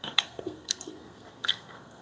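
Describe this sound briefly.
Dry square crackers crunching as they are bitten and chewed: many irregular crisp crunches.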